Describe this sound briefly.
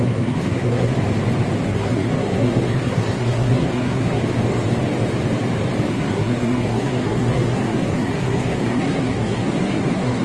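Central-impression flexographic printing press running at production speed, about 200 metres of paper web a minute: a loud, steady mechanical din of rollers and drives with a low hum.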